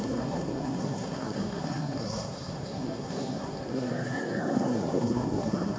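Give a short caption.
Outdoor ambience: a steady low rumble under a constant high-pitched insect drone, with a couple of brief chirps from an animal or bird.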